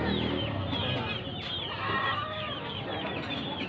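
Chickens clucking, with many short high calls overlapping one another over steady market noise.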